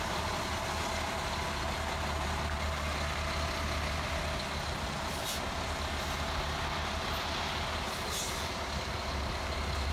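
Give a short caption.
Diesel tractor unit pulling an end-dump trailer, its engine running at low speed as the rig turns, with a steady low rumble that swells and eases under load. A few brief air-brake hisses are heard.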